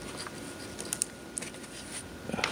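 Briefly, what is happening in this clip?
Gloved hands fitting a metal EGR valve into place on an engine and connecting its pipe: rustling, with scattered sharp clicks and light knocks of metal and plastic parts.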